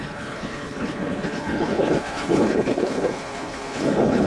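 Small model-aircraft propeller engine running steadily at a constant speed, with bursts of low rushing noise over it.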